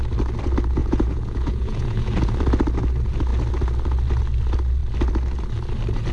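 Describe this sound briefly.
Bicycle riding over a gravel road: a steady low rumble of wind buffeting the bike-mounted camera's microphone, with a constant crunch and rattle of the tyres on loose gravel.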